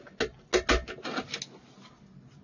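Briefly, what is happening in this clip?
The glued spider (cloth suspension) of an 18-inch loudspeaker being pulled and cut away from the cone and frame.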